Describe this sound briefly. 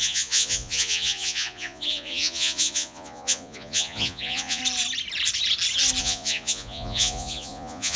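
A flock of budgerigars chattering: dense, continuous high chirps and warbles.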